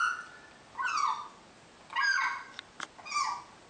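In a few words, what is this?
parrot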